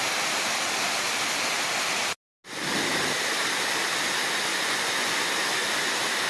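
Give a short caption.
Waterfalls pouring over rocks into a mountain stream: a steady rush of falling water, broken by four brief silent gaps.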